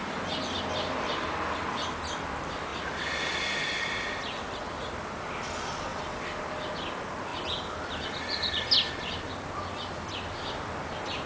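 Small birds chirping in short, scattered calls over a steady outdoor background hiss, with one louder chirp about eight and a half seconds in.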